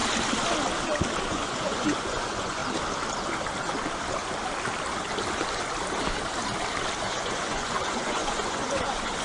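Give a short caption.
A small hill stream running and trickling steadily, faint.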